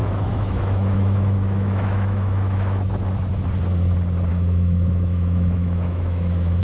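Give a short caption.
Motorcycle engine heard from the rider's seat while climbing a winding road.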